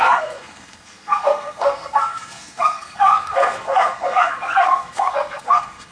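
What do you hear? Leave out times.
A dog barking and yipping in quick runs of short, high calls.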